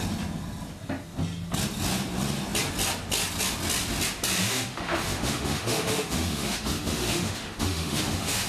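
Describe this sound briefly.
Eimco 21 compressed-air rocker shovel working: its air motors run with a steady drone while the bucket is driven into a rock pile and swung up, with irregular knocks and clatter of rock and steel.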